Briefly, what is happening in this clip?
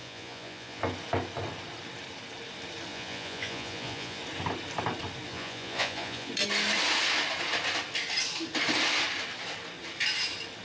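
Kitchen clatter of a spoon, bottles and a frying pan clinking and knocking while sauces are added to the pan.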